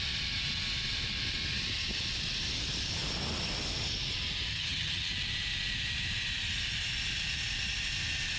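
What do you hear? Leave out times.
Zip line trolley's pulley wheels running along the steel cable with a steady whine, over loud wind rush on the microphone.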